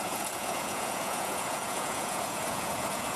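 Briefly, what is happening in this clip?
Vintage tractor engine running steadily under load as it pulls a working reaper-binder through standing wheat, with the binder's mechanism running along with it.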